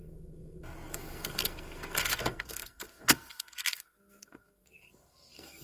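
A Subaru car's engine idles in Park and is switched off a little under halfway through. Then comes a sharp click and keys jangling as the key is turned and pulled from the ignition.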